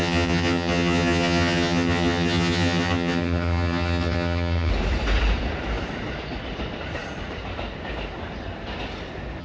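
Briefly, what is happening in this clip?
Electric train running past close by over the tracks and points, with steady rumbling and clatter of wheels on rails.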